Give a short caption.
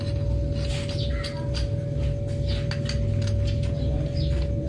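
Light metal clicks and taps, irregular and fairly frequent, as bolts are handled and fitted into the caliper mount of an aluminium inverted motorcycle fork. A steady low hum runs underneath.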